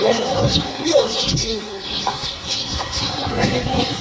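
Birds chirping in short high calls over the indistinct talk of a group of people.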